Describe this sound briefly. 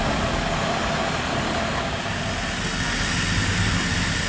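Off-road 4x4 vehicle's engine running steadily: a low rumble under an even haze of noise.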